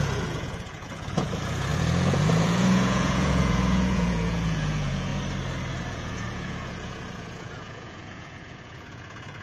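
John Deere 5204 tractor's three-cylinder diesel engine labouring under a heavy load of sand in its trailer. The engine note dips, climbs again about one and a half seconds in, then slowly falls away and grows quieter over the last few seconds, with a single sharp click early on.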